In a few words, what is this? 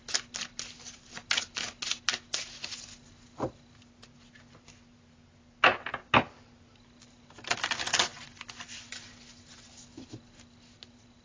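playing cards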